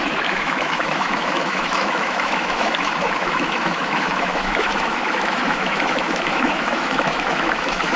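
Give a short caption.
Shallow creek water running steadily over stones, with water swirling and sloshing in a plastic gold pan as it is panned.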